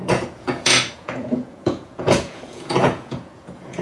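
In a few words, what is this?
reloading press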